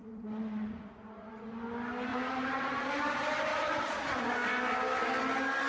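Honda S2000 four-cylinder engine, fitted with a test pipe and a 70mm Invidia exhaust, accelerating hard: the exhaust note climbs steadily in pitch and grows much louder from about one and a half seconds in.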